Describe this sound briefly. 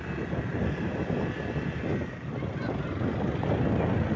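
Motorbike being ridden.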